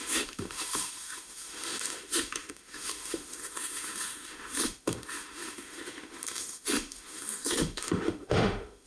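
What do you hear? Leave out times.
Hands squishing, stretching and poking slime: a steady run of sticky crackles and small pops.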